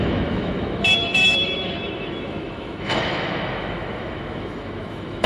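Background noise of a weightlifting hall, with two short high-pitched tones about a second in and a sharp knock near the end.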